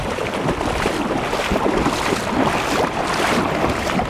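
Shallow sea water splashing as an English springer spaniel puppy wades and bounds through it, over wind on the microphone and small waves at the shore.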